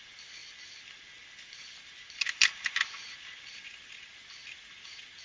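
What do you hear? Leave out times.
Plastic marker pens being swapped and handled.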